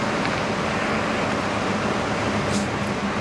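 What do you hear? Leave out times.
Steady freeway traffic noise with the low hum of an idling emergency vehicle's engine.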